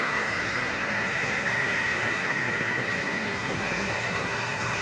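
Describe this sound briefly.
Boeing 737-700's CFM56-7 turbofan engines running at taxi power: a steady rushing noise with a high whine held throughout.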